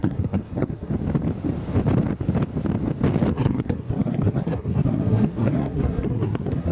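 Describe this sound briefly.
Strong wind buffeting the microphone in gusts, a heavy low rumble, with rough surf washing over rocks beneath it.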